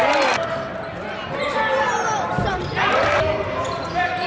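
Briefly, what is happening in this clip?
Basketball game sounds in a gym, heard from the stands: a ball bouncing on the hardwood under a steady mix of spectators' voices, with several short, louder bursts of crowd noise as shots go in. The sound breaks off abruptly at each cut between game clips.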